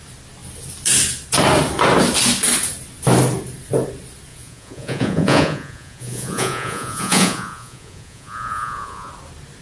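A run of sharp clicks and knocks, about a dozen irregular strokes over several seconds, from hands working the wire and branches of a bonsai, then quieter handling.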